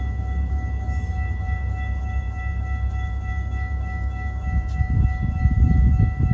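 Distant train running, a low steady rumble under a steady high ringing tone, growing louder and rougher about four and a half seconds in.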